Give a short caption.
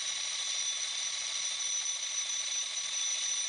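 Cordless drill spinning a Honda CBF125 engine over at high speed by its flywheel nut.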